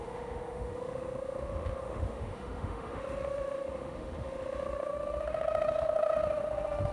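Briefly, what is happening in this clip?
Kite hummer (sendaren), a bowed string on a kite, droning in the wind.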